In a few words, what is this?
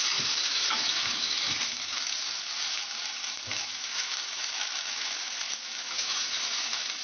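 frying sausages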